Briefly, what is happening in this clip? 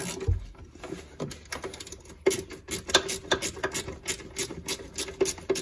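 Ratchet wrench clicking as a bolt is tightened.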